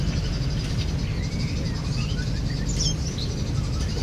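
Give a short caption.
Small birds giving short, scattered chirps over a steady low background rumble.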